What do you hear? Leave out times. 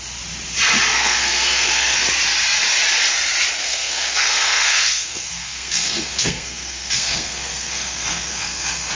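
Spray foam injection gun hissing as polyurethane foam is pumped through holes into the cavities of a finished wall. The hiss grows louder in several longer spells, with a few sharp clicks between them.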